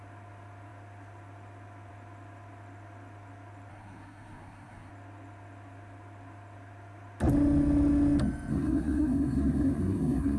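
A 3D printer running: a steady low hum, then about seven seconds in its motors start moving, a much louder whir with steady tones that shifts once about a second later.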